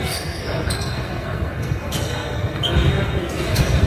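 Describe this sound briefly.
Basketball bouncing on a hardwood gym floor during a pickup game, with sneakers squeaking and players calling out, all echoing in a large hall.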